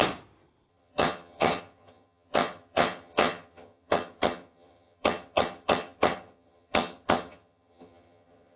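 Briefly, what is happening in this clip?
Blacksmith's hand hammer striking a hot steel bar on the anvil face.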